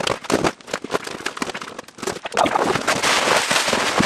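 Irregular crackling and rustling of plastic bubble wrap and a cardboard shipping box as a bubble-wrapped item is lifted out. The crackling grows denser about halfway through.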